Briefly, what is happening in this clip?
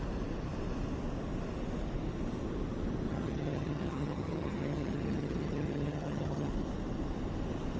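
Steady rush of river water pouring over a dam into white water.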